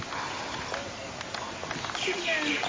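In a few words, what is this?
bird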